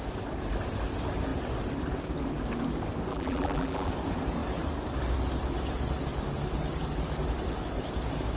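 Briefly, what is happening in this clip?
Shallow pebble-bed brook flowing, a steady rush and ripple of water over stones.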